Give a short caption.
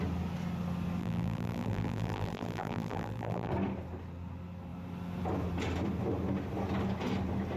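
Volvo crawler excavator's diesel engine running steadily as the machine works its bucket in rocky soil, with knocks, scraping and the clatter of stones at irregular moments.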